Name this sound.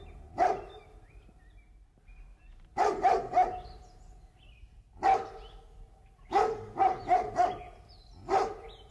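dog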